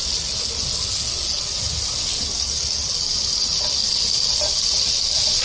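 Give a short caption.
Butter sizzling in a hot non-stick frying pan, a steady high hiss.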